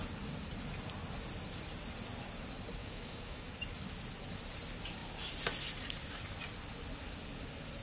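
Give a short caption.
Crickets trilling in a steady, continuous high chorus.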